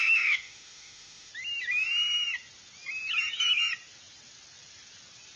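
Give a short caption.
Northern goshawk nestlings begging.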